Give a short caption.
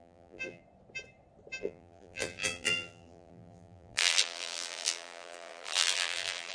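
An oven's touch control panel beeps at each key press while the preheat temperature is set: a series of short beeps, the last few quicker and at different pitches.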